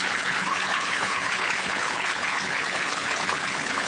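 Small group of wedding guests applauding, dense steady clapping, as the couple are pronounced husband and wife.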